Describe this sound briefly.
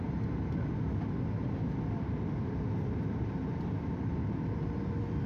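Steady airliner cabin noise from the engines and the air rushing past, heard from a window seat during the climb after takeoff. A deep, even rumble runs throughout, with faint steady hums above it.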